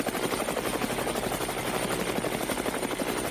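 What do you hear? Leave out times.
DJI Phantom 3 Advanced quadcopter's propellers and motors humming steadily in flight, a buzz of several fixed pitches with a thin high whine above it.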